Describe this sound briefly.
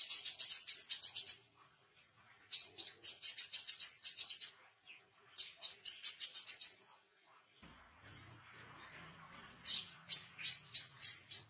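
Male brown-throated sunbird (wiceh) singing from a cage.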